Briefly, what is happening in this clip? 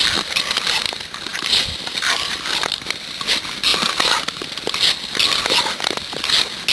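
Ice skates striding and gliding over clear black lake ice, with an irregular run of crackling clicks and scrapes.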